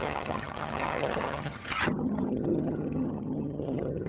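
Water rushing and splashing against a boat's hull around a juvenile black marlin held by the bill at the side. About two seconds in the sound turns suddenly muffled and dull, as if heard from just under the surface, and clears again near the end.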